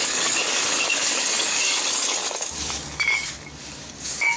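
Plastic garbage bag rustling loudly as recyclables are handled, then, about three seconds in, glass bottles clinking against each other with short ringing tones, again near the end.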